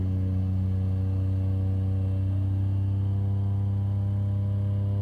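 Turboprop aircraft's engine and spinning propeller heard from inside the passenger cabin in cruise: a loud, steady, deep drone with a stack of overtones above it.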